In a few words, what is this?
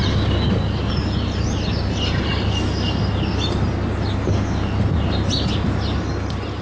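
bird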